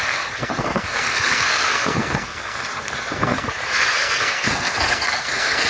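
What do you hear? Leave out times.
Wind rushing over the microphone of a camera carried by a skier at speed, mixed with skis hissing and scraping on firm groomed snow.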